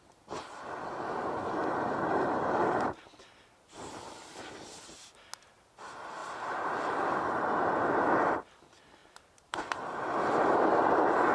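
A person blowing long, steady breaths into the kindling at the core of a Swedish fire torch log to fan it into flame. Four breaths of about two to three seconds each with short pauses between, the second weaker than the others.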